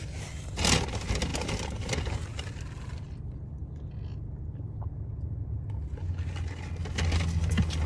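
A paper fast-food wrapper crinkling and a drink sipped through a straw, with a sharp crinkle about half a second in and more crackling near the end, over the steady low rumble of a car.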